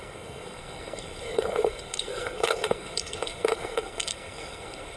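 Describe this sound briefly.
Climbing rope being taken in at a belay, with a few short clicks and scrapes of rope and gear handling over a quiet background.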